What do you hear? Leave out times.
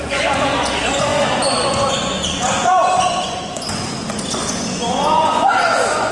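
Basketball being dribbled on an indoor court, with short squeals and voices calling out during play, echoing in a large gym.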